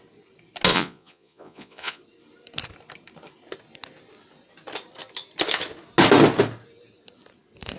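Handling noise: irregular clicks and knocks of hard plastic being handled, with a loud knock about half a second in and a louder, heavier thud around five and a half seconds in.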